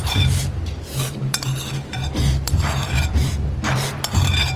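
Metal spoon scraping and clinking against a ceramic plate, scooping up the last grains of fried rice in a string of short, quick scrapes.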